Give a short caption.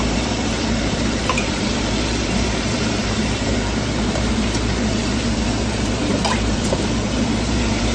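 Pieces of beef sizzling in a skillet on a gas stove, a steady frying hiss, with a few sharp clinks of a spoon against a pot.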